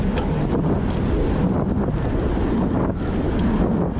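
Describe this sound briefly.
Steady wind noise buffeting the handlebar camera's microphone while riding at road speed, gusting up and down throughout.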